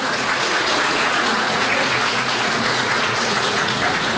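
Audience applauding in steady, sustained clapping at the end of a talk.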